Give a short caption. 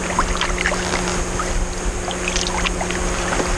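Sea kayak paddling: irregular paddle splashes, drips and water lapping at the hull, over a steady low wash of water and light wind.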